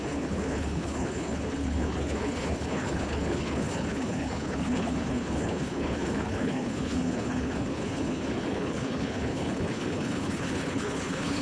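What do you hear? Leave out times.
Approaching passenger train: a deep, steady locomotive rumble.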